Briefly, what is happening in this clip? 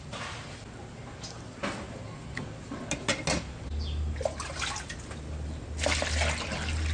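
Raw pork pieces being washed by hand in a plastic basin of water, with splashing and dripping. Later come sharp knocks.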